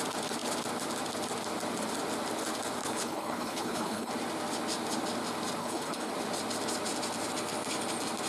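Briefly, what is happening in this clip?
Thin artist's brush scratching and dabbing oil paint onto canvas in quick short strokes.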